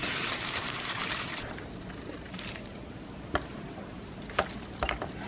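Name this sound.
plastic gloves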